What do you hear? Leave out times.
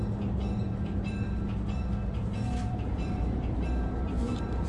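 Diesel locomotive running under way, heard from inside the cab, sounding its multi-chime air horn in the long-long-short-long pattern of a grade-crossing warning.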